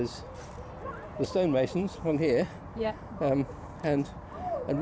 Efford Walk Two: Stonemasons and florists - Stonemasons and florists